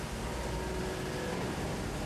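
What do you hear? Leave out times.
Kobelco SK200 long-reach excavator's diesel engine running steadily under working load as the long arm swings and lifts the bucket, a dense low rumble with a few faint steady tones over it.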